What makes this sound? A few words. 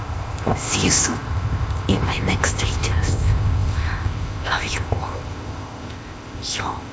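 whisper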